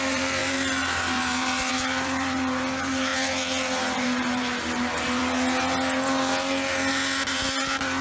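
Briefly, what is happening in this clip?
A ute's engine held at high revs through a burnout, its note steady with small dips, over the hiss of the rear tyres spinning and smoking on the pad.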